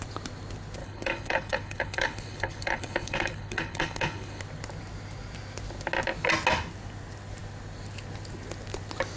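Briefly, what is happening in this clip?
Knife tip stabbing repeatedly into a raw whole chicken, making holes for the marinade, clicking against the ceramic plate beneath.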